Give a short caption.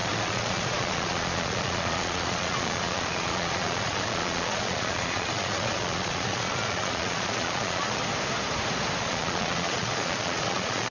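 Fast shallow river rushing steadily over rocks and rapids, a loud, even wash of water.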